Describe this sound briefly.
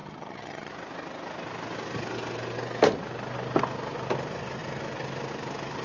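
Mitsubishi Pajero's 2.8-litre four-cylinder turbo diesel idling steadily, heard from inside the cabin. A few sharp clicks and knocks cut through it.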